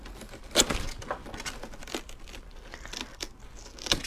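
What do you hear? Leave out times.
Ripe watermelon flesh being torn and pulled out of the rind with the fingers: a close run of wet crackling.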